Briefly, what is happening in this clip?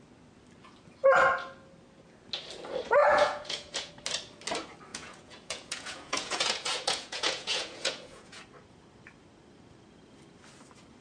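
White shepherd dog barking as a seizure alert.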